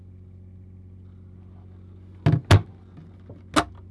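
RV cabinet doors being pushed shut by hand, their catches clicking: two sharp clicks close together about two and a half seconds in, then a third a second later, over a steady low hum.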